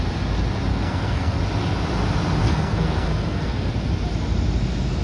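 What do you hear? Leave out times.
Steady road traffic: trucks, cars and motorcycles running along a busy multi-lane highway, an even rumble with no single event standing out.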